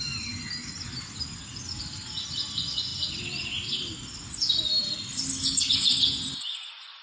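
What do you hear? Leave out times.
Wild birds chirping and trilling over a low steady background noise.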